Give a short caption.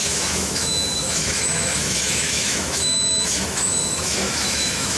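CNC laser cutting machine cutting sheet steel: a steady hiss and whir from the moving cutting head, with a fast run of faint high ticks.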